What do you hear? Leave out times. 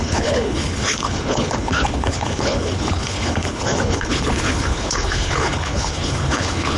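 Husky panting in quick, rhythmic breaths close to the microphone.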